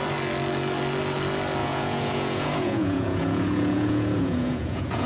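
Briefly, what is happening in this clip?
Mega mud truck's engine held hard in the throttle as it pushes through deep mud. The revs climb and drop back several times.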